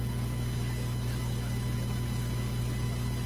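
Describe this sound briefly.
Steady electrical hum with a set of faint, constant high whines above it, unchanging throughout.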